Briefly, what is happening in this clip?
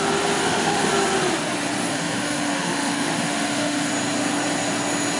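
Airport main-deck cargo loader running its lift.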